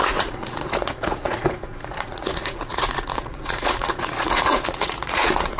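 Foil trading-card pack being torn open and crinkled in the hands: an irregular run of crackling and tearing, with a few sharper crinkles about four and five seconds in.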